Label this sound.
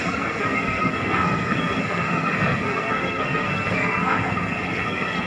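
store ambience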